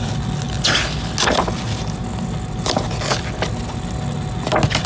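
Paper pages of a CD lyric booklet being turned and handled: several short paper rustles and flicks, around a second in, again about halfway, and a quick cluster near the end, over a faint steady low hum.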